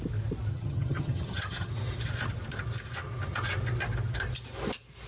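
Scattered light metallic clicks and taps of hand work at the steering damper mounting of a 1968 Karmann Ghia's front end, over a steady low hum, with one sharper click about four and a half seconds in.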